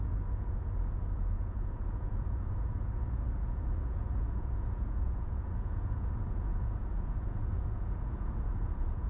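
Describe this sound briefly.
Road noise inside a moving car: tyres on asphalt and the engine make a steady low rumble, with a faint constant whine.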